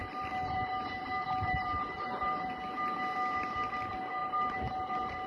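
EBA level-crossing bells ringing steadily with a continuous warning tone as the barriers rise after the train has passed, over a low rumble.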